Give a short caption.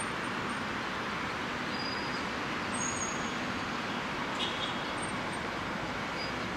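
Steady hum of city road traffic from the streets below, with a few faint, brief high chirps now and then.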